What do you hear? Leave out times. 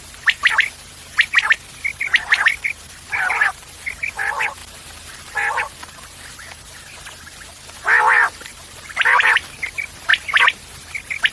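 Common quail calling: short, sharp, high notes in quick groups of two or three, mixed with a few longer, rougher, lower calls.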